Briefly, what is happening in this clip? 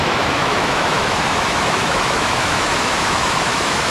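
A small waterfall rushing steadily.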